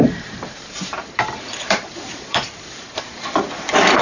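Fabric shears cutting through tulle: scattered light clicks of the closing blades, with a louder rustle of the fabric being handled at the very end.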